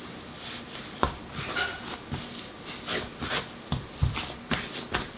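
Hands kneading a ball of dense rye soda bread dough on a floured countertop. Faint at first, then soft thumps about twice a second as the dough is pressed and turned, with light rubbing between them.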